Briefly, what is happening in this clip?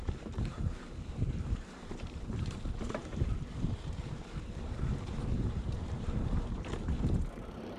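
Wind buffeting the microphone of a chest-mounted action camera on a moving mountain bike, over tyres rolling on a dirt trail and scattered clicks and rattles from the bike.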